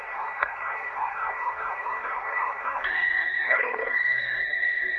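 CB radio receiver hiss with a quick run of short falling chirps, then a loud steady high tone transmitted over the channel about three seconds in, breaking briefly and cutting off suddenly near the end.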